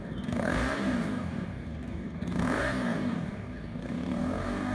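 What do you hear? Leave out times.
Bajaj Pulsar NS200's single-cylinder engine idling and being revved through an Akrapovic slip-on exhaust with its dB killer fitted.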